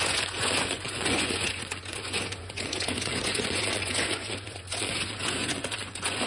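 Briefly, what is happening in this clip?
Dry macaroni pouring out of a crinkling plastic bag into a pan of sauce, a run of many small ticks and rustles from the pasta and the bag.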